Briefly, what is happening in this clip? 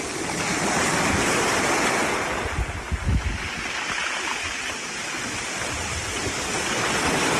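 Sea waves washing in over a rocky shore.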